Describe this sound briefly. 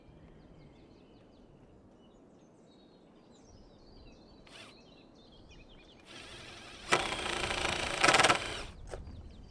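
Motorised tool running in several loud bursts.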